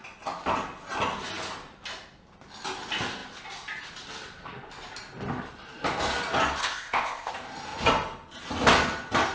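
Metal hand tools and steel engine-cradle parts clanking and clattering in irregular knocks, the loudest about three quarters of the way through.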